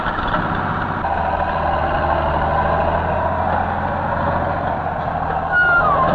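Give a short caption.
Heavy earth-moving machinery running steadily, its engine giving a low even hum under a noisy rumble.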